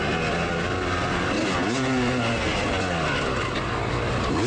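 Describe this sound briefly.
Yamaha YZ250 two-stroke dirt bike engine revving hard.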